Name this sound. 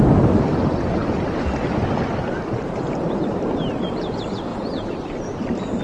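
water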